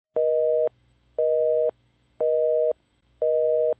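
Telephone busy signal heard in a handset: a steady two-note tone beeping on and off once a second, four beeps starting just under half a second in. The call has not gone through because the line is busy.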